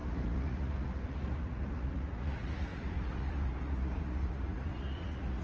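Steady low outdoor rumble with no clear source, heaviest in the bass and fluttering in level, with a faint short high chirp near the end.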